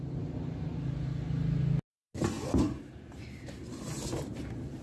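Air fryer's fan running with a steady low hum that grows louder and then cuts off abruptly about two seconds in. A single sharp knock follows, then lighter handling noise.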